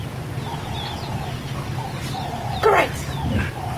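Dog whining in short, steady notes, with one sharp bark about three seconds in. Faint bird chirps run underneath.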